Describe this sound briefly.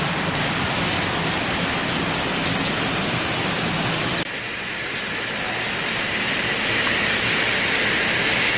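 Steady hiss of heavy rain.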